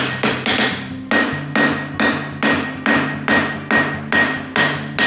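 Hand hammer striking red-hot steel on an anvil at a steady pace of about two blows a second, each blow ringing on. The smith is straightening and squaring up a forged knife blank.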